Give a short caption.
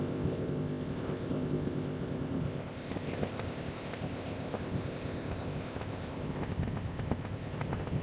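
Wind rushing over the microphone of a motorcycle cruising at about 100 km/h, with the engine's steady drone underneath.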